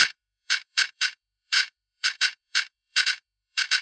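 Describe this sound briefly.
Clock ticking.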